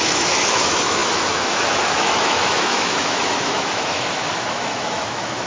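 Lionel O gauge model train rolling on three-rail track: a steady rolling noise of wheels on rails that slowly gets quieter as the passenger cars pass.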